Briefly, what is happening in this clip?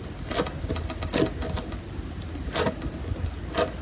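Floam, slime packed with small foam beads, squeezed and pressed by hand: irregular sticky crackles and little pops, a few of them louder.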